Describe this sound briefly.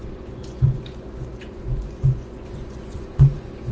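Close-miked hand eating: wet squishing of fingers mixing rice with curry on a steel plate, along with chewing. There are about five short, low thumps.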